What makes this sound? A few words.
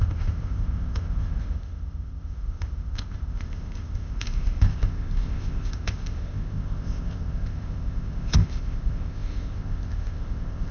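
repair tools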